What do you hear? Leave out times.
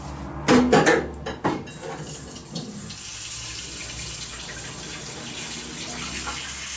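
A few clinks of dishes.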